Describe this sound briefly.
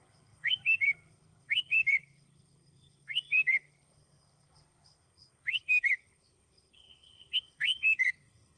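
Sooty-headed bulbul singing.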